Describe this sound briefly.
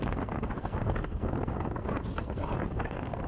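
Wind buffeting the microphone through the open window of a moving vehicle: a loud, steady low rumble.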